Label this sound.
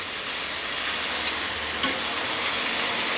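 frying pan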